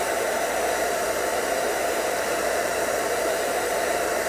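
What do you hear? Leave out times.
Handheld hair dryer blowing steadily.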